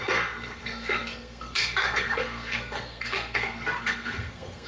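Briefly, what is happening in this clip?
Spoon and small cup clinking and tapping at a table in irregular, quick clinks, as a drink is stirred or mixed by hand.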